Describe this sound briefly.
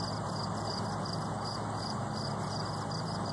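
Crickets chirping in a steady, evenly repeated high-pitched rhythm, over a faint low hum.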